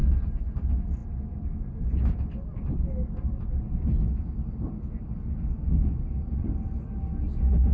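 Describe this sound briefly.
WKD electric commuter train heard from inside the carriage while running: a steady low rumble of wheels on rail with scattered clicks, and a faint motor whine that slowly rises in pitch.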